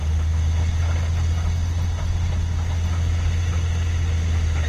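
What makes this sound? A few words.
tracked vehicle engine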